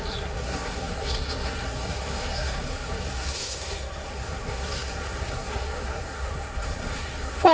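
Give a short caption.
MLW S-13u end-cab diesel switcher and its boxcars passing, a steady low rumble of engine and rolling wheels.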